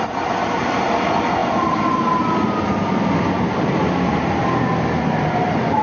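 Alstom Citadis Spirit light rail train pulling into a station platform and slowing, with the steady running noise of the train over a whine that falls in pitch as it decelerates.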